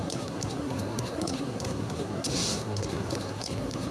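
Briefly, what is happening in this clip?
Handheld pneumatic calibration hand pump being worked to build and trim test pressure: scattered sharp clicks from the pump and its adjusting knob over a steady background noise.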